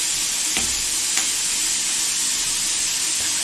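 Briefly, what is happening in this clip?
A steady high hiss.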